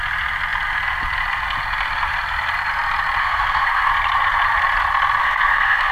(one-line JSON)
{"title": "SHOUT Park, South Haven, Michigan, USA - SHOUT Park", "date": "2021-07-22 14:14:00", "description": "Hydrophone recording in Black River captures passing boats", "latitude": "42.41", "longitude": "-86.27", "altitude": "176", "timezone": "America/Detroit"}